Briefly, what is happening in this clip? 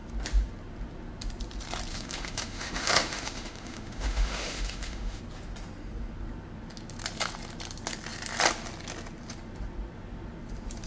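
Foil wrappers of Topps Chrome baseball card packs crinkling and being torn open by hand, in irregular bursts, with stiff cards being handled.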